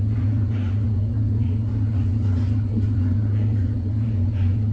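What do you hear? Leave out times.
Steady low hum of a running laundry machine, with faint soft scuffs and rustles of two cats wrestling on a felt mat.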